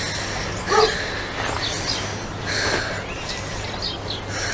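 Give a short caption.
Outdoor ambience: scattered short bird chirps and small knocks over a low steady hum.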